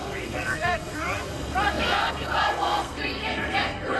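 A crowd shouting a speaker's words back in unison, phrase by phrase: a "people's mic" call-and-response, many voices slightly out of step with one another.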